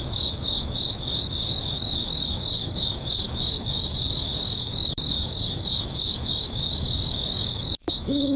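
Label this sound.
owl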